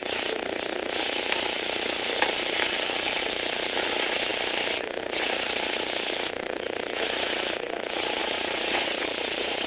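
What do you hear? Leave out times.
Electric motor driving the plastic gear train and leg linkages of a four-legged Lego Technic walking robot. It gives a steady whirring grind, broken now and then by sharp clicks.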